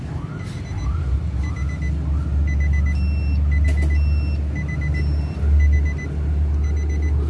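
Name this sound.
car warning chime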